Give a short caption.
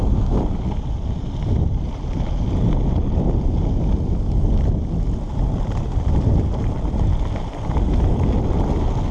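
Steady, loud wind rumble buffeting the microphone of a camera riding on a moving bicycle, with the tyres rolling over a gravel dirt road underneath.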